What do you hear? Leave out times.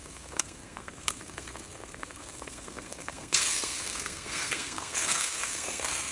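Soup boiling hard in a steel wok over a wood fire: a steady bubbling hiss with pops.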